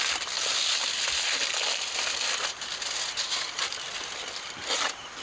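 Aluminium foil crinkling and crackling as hands press and smooth it into a round dish to line it. Loudest for the first couple of seconds, then quieter.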